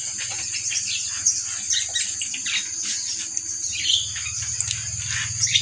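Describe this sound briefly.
Steady high-pitched drone of insects such as crickets, with many short chirps of small birds over it and a low hum underneath.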